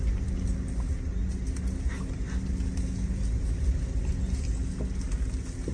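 Low, steady rumble of a car moving at a crawl: engine hum and road noise.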